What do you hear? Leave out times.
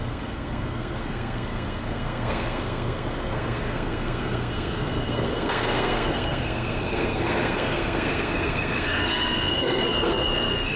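An R160A New York City subway train arriving at an underground station platform.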